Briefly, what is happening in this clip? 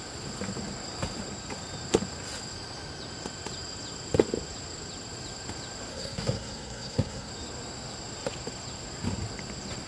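Insects trilling steadily at two high pitches.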